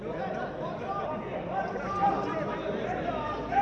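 Several men's voices talking and calling out over one another: untranscribed chatter with no single clear speaker.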